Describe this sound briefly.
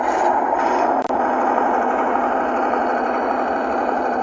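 Simulated ZIL-131 V8 truck engine from an RC model's sound module, played through a small speaker and running steadily.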